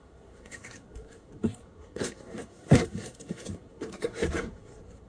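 Rustling, rubbing and scraping of things being handled and pushed into place in a car's trunk. A few short knocks come through, the loudest about three seconds in.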